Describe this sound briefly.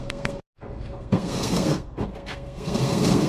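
Household items being shifted and handled.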